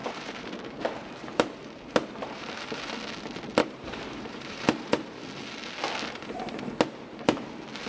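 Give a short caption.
New Year's fireworks and firecrackers going off.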